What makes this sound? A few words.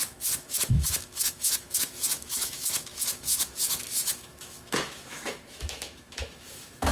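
salt shaker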